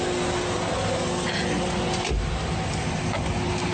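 A car engine idling with a steady low hum, a brief laugh over it, and a single thump a little over two seconds in.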